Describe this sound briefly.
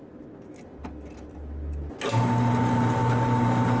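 Drill press motor running with a steady hum and whine while a bit drills into a steel bar.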